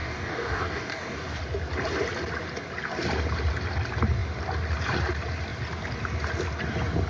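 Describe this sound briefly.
Shallow stream water sloshing and splashing as someone wades through it pushing a bamboo-poled hand net.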